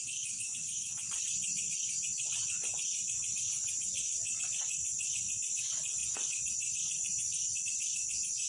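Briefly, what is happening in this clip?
Night insects, crickets, trilling in a steady high chorus, with faint scattered ticks.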